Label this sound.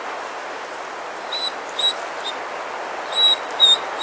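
animal call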